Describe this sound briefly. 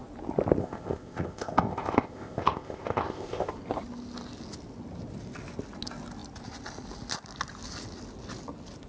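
Close-miked crunching and chewing of crispy fried cheese balls: many small crackly bites and wet mouth sounds.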